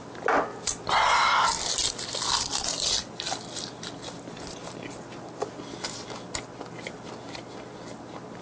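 A soju shot glass set down on a wooden table with one sharp knock, followed by a short breathy exhale. After that, faint mouth-noise chewing of gwamegi (dried saury) wrapped in laver, with small crunches and wet clicks.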